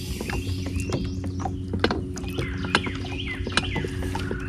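Small birds chirping with many short, quickly falling calls, over a steady low hum and scattered sharp clicks.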